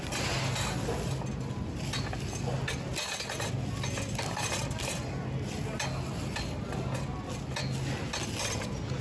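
Supermarket background: a low hum under a steady hiss, with scattered light clinks and clicks throughout.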